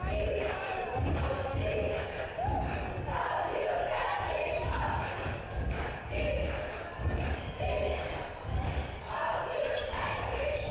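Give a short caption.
A basketball bouncing on a hardwood gym floor during play.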